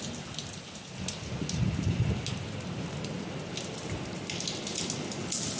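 Heavy rain falling steadily, with scattered single drops ticking sharply close by.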